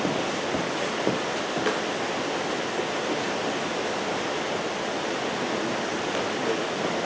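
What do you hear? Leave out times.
Steady hiss of room tone and recording noise, with a few faint taps scattered through it.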